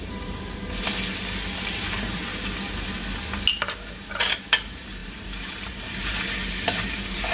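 Ground pork sizzling as it fries in a hot wok with sautéed garlic and onion; the sizzle grows louder about a second in as the meat lands in the pan. Around the middle come a few sharp metallic scrapes and clinks of a spoon against the wok as the meat is stirred.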